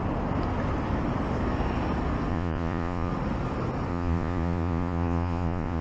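Steady road traffic noise: cars passing on a road.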